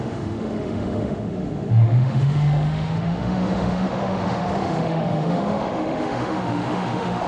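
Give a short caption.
V8 dirt modified race cars running on a dirt oval, several engines at once, their notes rising and falling as they pass.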